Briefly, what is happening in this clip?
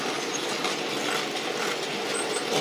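OO gauge model train running on the layout's track, a steady rumble of wheels and motor that grows louder through most of the stretch.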